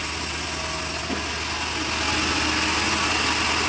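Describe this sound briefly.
Homemade log bandsaw sawmill running steadily: a constant low machine hum under a hiss.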